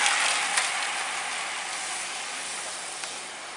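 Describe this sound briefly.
A bunch of road racing bicycles passing close by.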